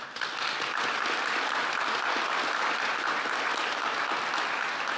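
An audience applauding steadily, many hands clapping.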